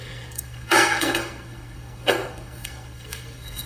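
Two knocks of metal parts and tools being set down on a pressed-steel cover: a sharp, loud one about a second in that rings briefly, and a lighter one a little past the halfway point, over a faint steady hum.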